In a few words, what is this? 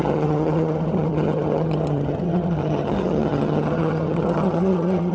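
car engine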